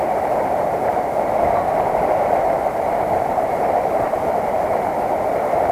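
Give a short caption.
Shallow, stony river flowing past with a steady rushing sound. A few faint clicks are heard in the later part.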